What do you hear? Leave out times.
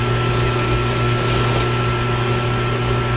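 Steady low electrical hum with a faint high whine over a hiss of room noise, unchanging throughout; no distinct event stands out.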